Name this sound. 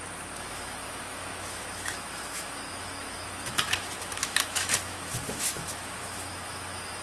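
playing cards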